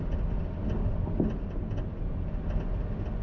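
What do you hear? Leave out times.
Steady engine and road noise from a car being driven, with a few light knocks.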